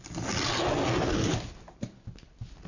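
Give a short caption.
A large corrugated cardboard shipping box being forced open by hand.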